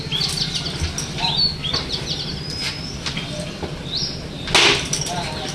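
Small birds chirping repeatedly in short falling calls, with one loud sharp slap about five seconds in.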